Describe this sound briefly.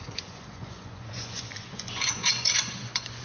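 Bolts and nuts clinking against steel mounting plates as they are handled and fitted by hand, in a few short clusters of light metallic clicks, over a steady low hum.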